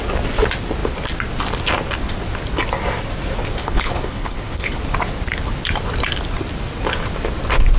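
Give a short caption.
Close-miked eating: biting into a fried chicken drumstick and chewing, with wet mouth smacks and small crunching clicks.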